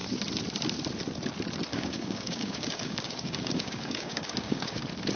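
Sacco Wagon dog cart rolling fast over a dirt trail: a steady rumble from its wheels on the ground, with a constant rattle of small clicks.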